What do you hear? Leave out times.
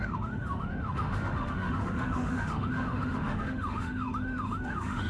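Ambulance siren sounding a fast yelp.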